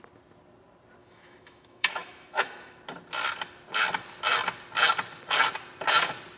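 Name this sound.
ratchet wrench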